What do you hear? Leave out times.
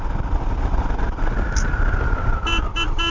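Motorcycle under way, its engine and wind noise making a steady rumble.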